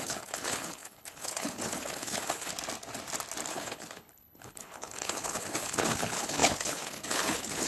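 Clear plastic wrapper of a pack of cleaning cloths crinkling and rustling as hands open it and pull the cloths out. There is a short pause about four and a half seconds in, and the crinkling stops just before the end.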